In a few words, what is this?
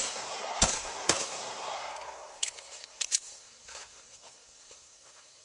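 gunshot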